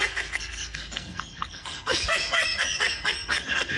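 High-pitched laughter in quick, repeated bursts, louder from about halfway through.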